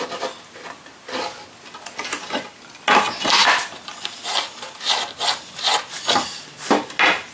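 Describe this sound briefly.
Short scrapes and taps of a steel square and pencil on a pressure-treated wooden post.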